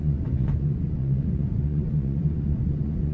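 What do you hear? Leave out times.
Steady low rumble of cabin noise inside an Airbus A380-800 climbing out after takeoff: engine and airflow noise.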